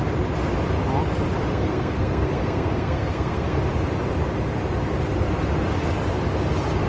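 Steady engine and road noise inside a vehicle's cab cruising at motorway speed, a constant low rumble with tyre hiss.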